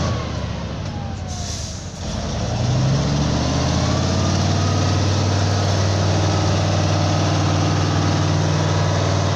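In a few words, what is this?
wood chipper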